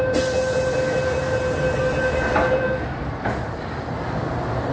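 Interior running sound of a Metro-Cammell M-Train electric multiple unit: a steady rumble with a steady high tone that stops about two and a half seconds in. A hiss of air starts about half a second in and cuts off with a knock nearly three and a half seconds in.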